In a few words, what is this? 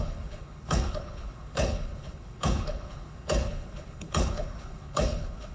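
ticking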